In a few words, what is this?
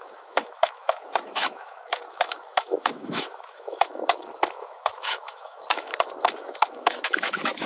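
knocking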